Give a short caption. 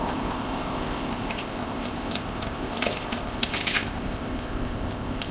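A rabbit chewing fresh lettuce leaves: irregular crisp crunching clicks over a steady low hum.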